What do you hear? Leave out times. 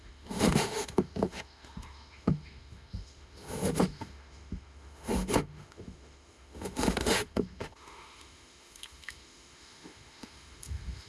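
Large kitchen knife chopping through limes onto a wooden cutting board.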